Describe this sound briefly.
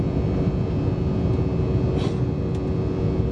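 Cabin noise of an Embraer 190 airliner in flight: the steady rush of airflow and its GE CF34 turbofan engines.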